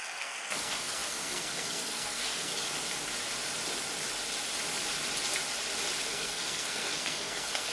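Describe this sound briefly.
Bacon and chunks of beef shank sizzling as they fry in butter and oil in a pot, with some stirring.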